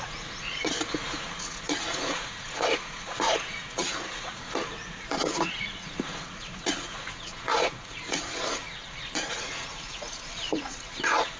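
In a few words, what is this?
ladle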